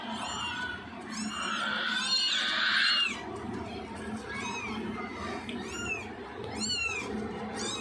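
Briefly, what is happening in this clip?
Newborn kittens mewing.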